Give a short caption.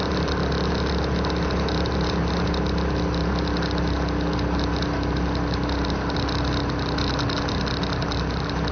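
Rusi Chariot 175 motorcycle tricycle's 175 cc engine running under way, pulling steadily with its note slowly changing as it rides.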